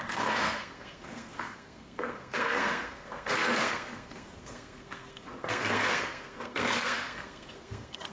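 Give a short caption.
Knife blade scraping along the inside rim of a plastic bucket in six short strokes, coming in three pairs, to smooth off rough, overlapping edges so a seal will fit.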